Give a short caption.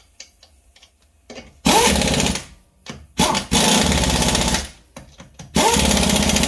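Pneumatic impact wrench running the lug nuts on.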